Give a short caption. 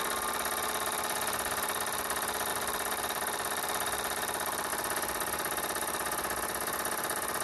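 Jensen 25GR model steam engine running steadily, driving small belt-driven generators and workshop accessories.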